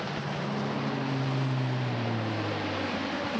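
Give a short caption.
Racing cars from a GT300 and Toyota GT86 race lapping a circuit at speed, one after another. Their engine and exhaust notes climb through the gears and sweep down in pitch as each car passes.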